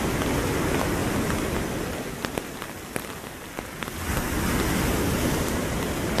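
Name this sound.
surf and rain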